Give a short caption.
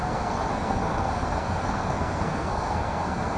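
Loud, steady roar of a whitewater standing wave and rapids at a river kayak play spot.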